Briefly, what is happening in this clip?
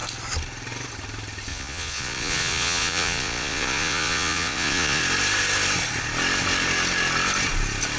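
Honda Recon 250 ATV's single-cylinder four-stroke engine running under way, its pitch rising and falling as the throttle is opened and eased. A few sharp knocks and some clatter come from the machine bouncing over rough ground.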